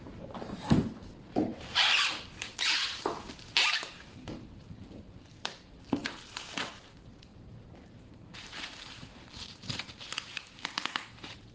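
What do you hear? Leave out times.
Plastic bubble wrap crinkling and tearing as it is handled and cut open with scissors, in irregular bursts with short quieter gaps.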